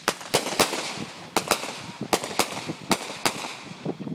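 Fireworks going off: about ten sharp cracks and pops in quick, uneven succession with crackling in between, dying away in the last second.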